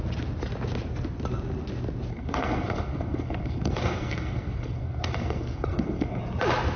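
Badminton doubles rally: four sharp racket hits on the shuttlecock, about a second and a half apart, with players' quick footsteps on the court between them.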